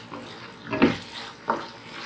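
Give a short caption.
Wooden spatula stirring and scraping thick gravy around a nonstick frying pan, with a few sharper scrapes over a steady soft sizzle.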